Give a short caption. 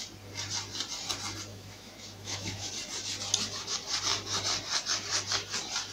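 Sponge scrubbing a metal piece with a wet cleaning mixture.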